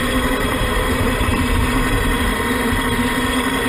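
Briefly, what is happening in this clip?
Radio-controlled model truck running with the camera on board: a steady engine-like hum over a low rumble from the wheels on gravel.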